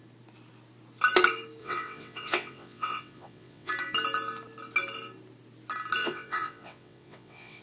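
Roly-poly chicken toy chiming and clinking in short clusters as a baby tips and handles it, loudest about one and a half seconds in.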